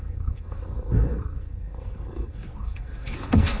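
Domestic cat purring, a steady low rumble, while being stroked around the head; a brief knock near the end.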